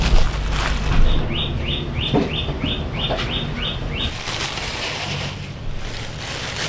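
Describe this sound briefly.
Thin plastic gloves crinkling and loose grains of soaked purple sticky rice rustling and shifting as dough balls are rolled in the rice to coat them.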